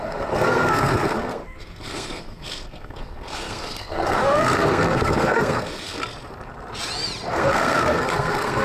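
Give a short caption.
Traxxas TRX-4 RC crawler's electric motor and gear drive whining, rising and falling in pitch as the throttle is worked while it climbs over rock, with short clicks and scrapes from the tyres and drivetrain.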